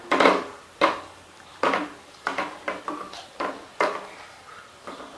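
Plastic toy kitchen pieces clicking and knocking together as they are handled: about ten irregular, sharp knocks, the loudest near the start.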